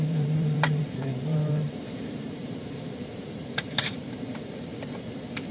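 A man humming a tune in a few held notes for about two seconds, then stopping; after that, only a few light ticks from handling food in the bowl.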